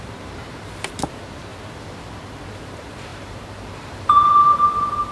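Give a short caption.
Drama soundtrack.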